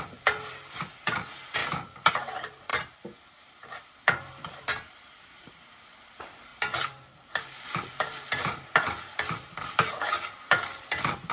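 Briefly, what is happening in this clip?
Metal spatula scraping and clanking against an aluminium wok as pieces of meat are stirred and fry with a sizzle.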